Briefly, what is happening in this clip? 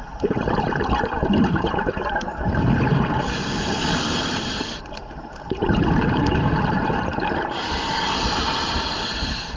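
Scuba diver breathing underwater through a regulator.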